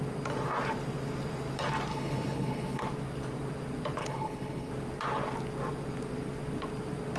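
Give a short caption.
Metal spoon knocking and scraping against the inside of a pot of soup as it is stirred, in a dozen or so separate clinks.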